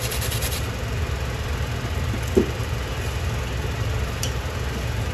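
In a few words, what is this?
grater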